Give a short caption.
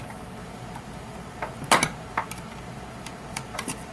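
Scattered clicks, clinks and knocks of a screwdriver and small screws as the metal bottom plate of a guitar effects pedal is unscrewed and lifted off.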